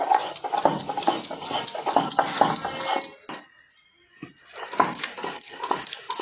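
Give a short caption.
Stone roller grinding a wet coconut, shrimp and chilli paste on a pitted stone grinding slab (shil-nora), with rapid rhythmic back-and-forth strokes of stone scraping on stone.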